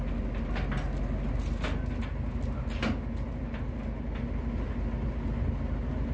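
Heavy steel lifting chains clinking and clanking as they are handled and hooked around a dozer track frame, several sharp clanks with the loudest about two and a half seconds in, over a truck engine running steadily.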